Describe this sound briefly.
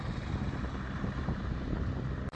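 Helicopter rotor and engine noise.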